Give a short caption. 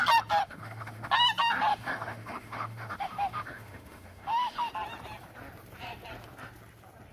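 Domestic ducks quacking.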